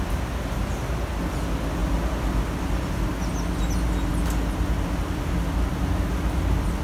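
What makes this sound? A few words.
rain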